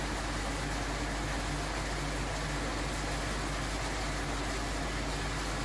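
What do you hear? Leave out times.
Steady low electrical hum with an even hiss over it, unchanging throughout, with no distinct knocks or clicks.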